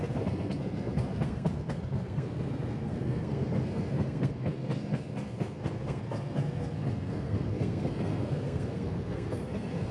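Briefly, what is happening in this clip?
Freight cars of a CSX freight train rolling past at close range.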